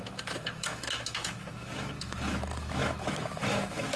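Scattered light clicks and knocks of a hand and damp cloth working among the plastic and metal roller parts inside an opened Panasonic 8045 photocopier, over a steady low hum.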